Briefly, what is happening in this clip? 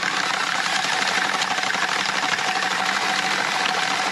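Milwaukee cordless drill spinning a drum drain auger, feeding its cable into a clogged kitchen sink drain: a steady motor whine.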